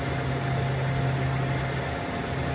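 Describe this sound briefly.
Aircraft cabin noise.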